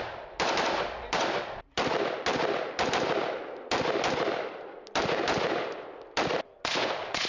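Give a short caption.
AR-15-style rifles fired semi-automatically in fast strings of shots, each sharp crack trailing off before the next, with a few brief pauses between strings.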